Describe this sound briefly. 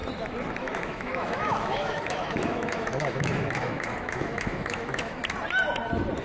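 Table tennis balls clicking off bats and the table in a hall.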